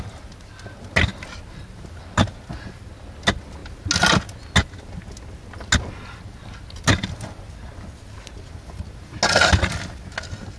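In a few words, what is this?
tool strikes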